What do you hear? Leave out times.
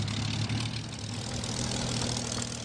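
Supermarine Spitfires' V12 piston engines running at a low, uneven idle as the fighters taxi past.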